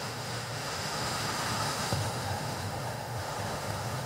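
A faint, slow exhale, a soft breathy hiss that gradually tapers off: the long out-breath of a physiological sigh.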